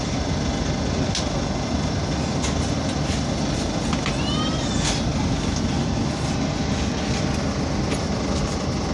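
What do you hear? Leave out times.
Steady rumble of a moving passenger train, heard inside a sleeper coach.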